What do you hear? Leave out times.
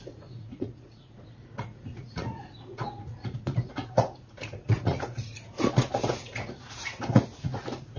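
Jollof rice liquid simmering in a covered pot under a glass lid.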